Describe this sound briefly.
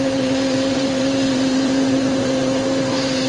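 CNC milling machine cutting a metal part with a small end mill: a steady pitched whine over a cutting hiss.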